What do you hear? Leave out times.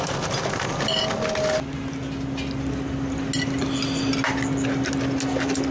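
Cutlery clicking and scraping on plates while eating: many small, irregular clinks.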